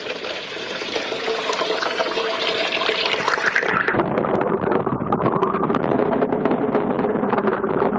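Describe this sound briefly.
Tap water pouring into a steel bowl of water, heard through a waterproof microphone lying underwater.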